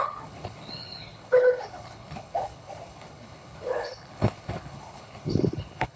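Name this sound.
bird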